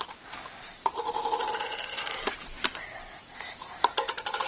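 Small lidded plastic condiment cups being picked up, turned over and set down on a table, making a scatter of light clicks and knocks.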